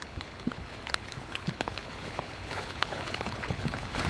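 Light, irregular pattering of scattered drops falling on dry fallen leaves, over a faint steady hiss.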